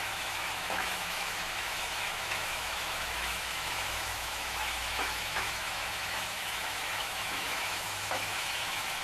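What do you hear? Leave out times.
Tomato curry sizzling steadily in a nonstick frying pan, stirred with a wooden spatula that now and then taps the pan lightly.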